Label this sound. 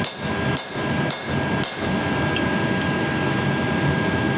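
hammer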